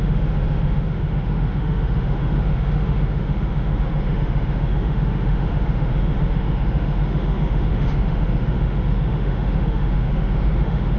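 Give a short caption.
Steady low rumbling drone of a large Ro-Ro car carrier's diesel engines as the ship manoeuvres slowly into port.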